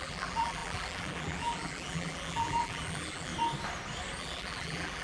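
Small electric motors of 1:28-scale Mini-Z RC cars whining, rising and falling as they speed up and slow down around a carpet track. Short high beeps come about once a second.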